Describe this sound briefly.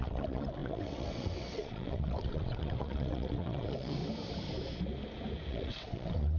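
Scuba regulator breathing heard underwater.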